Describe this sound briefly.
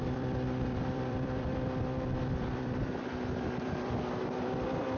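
Motorboat engine running under way, steady, its pitch dipping and rising a few times as the throttle changes.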